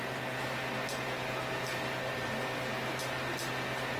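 Steady hum and hiss from a running Tektronix 545A vacuum-tube oscilloscope, with about five faint clicks as the time-base selector knob is switched.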